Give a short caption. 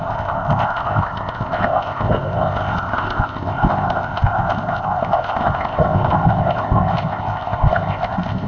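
Water heard through a camera held under the surface while snorkeling: a steady, muffled water rush with rumble and many small clicks.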